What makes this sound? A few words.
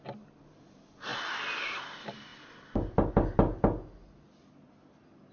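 crash, door knock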